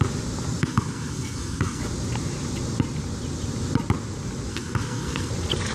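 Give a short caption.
Basketballs bouncing on an asphalt court: about a dozen single, irregularly spaced bounces from more than one ball being dribbled.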